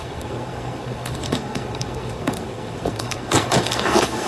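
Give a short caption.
Cardboard shipping box being opened by hand: tape and cardboard tearing and rustling, broken by scattered sharp snaps and scrapes.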